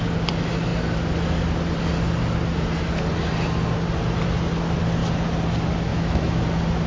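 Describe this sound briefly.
Steady low hum of idling vehicle engines over constant background noise, with no change in pitch.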